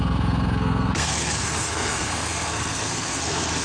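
A pressure washer running, its motor giving a fast pulsing hum; about a second in the spray snaps on and a steady hiss of the high-pressure water jet on the cast-iron manhole cover carries on, with the motor's hum underneath.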